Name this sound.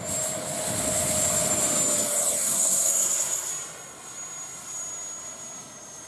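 model jet engine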